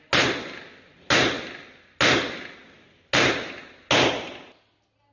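Five pistol shots from a Rock Island Armory Tac Ultra FS HC, roughly one a second, each a sharp crack followed by a short decaying echo.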